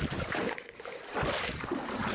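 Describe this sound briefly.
Water splashing and sloshing around a canoe as it is paddled, with wind buffeting the microphone.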